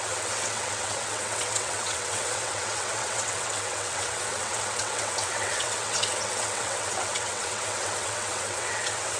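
Eating by hand from a steel plate: a few small clicks of chewing and fingers scraping rice off the plate, over a steady hiss with a low hum.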